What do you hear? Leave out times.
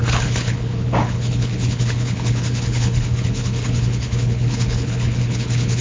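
A makeup brush being rubbed back and forth on a paper towel to dust off eyeshadow: a dry, rapid scratching.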